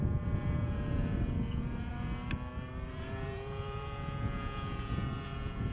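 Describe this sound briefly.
Propeller of a radio-controlled model airplane droning overhead, its pitch falling and rising several times as the plane manoeuvres.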